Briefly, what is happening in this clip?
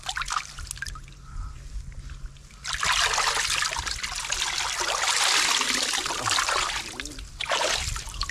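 Water in a shallow rock pool splashing and sloshing as hands grope under the water and stones, feeling for fish.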